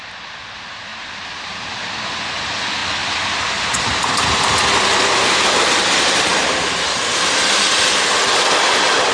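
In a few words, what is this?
passenger train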